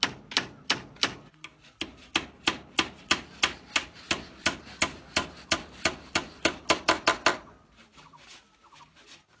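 Hammer nailing split-bamboo slats to a wooden post: steady strikes about four a second, quickening briefly before they stop about seven and a half seconds in.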